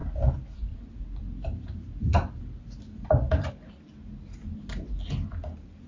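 Silicone spatula stirring thick slime in a glass dish: faint, irregular sticky clicks and small pops, two louder ones near the middle.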